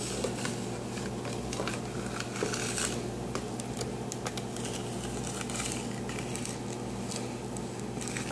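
Fingers handling and turning a glossy cardboard model-kit box, with scattered rustles, scrapes and light taps. The sharpest taps come in the first few seconds, over a steady low hum.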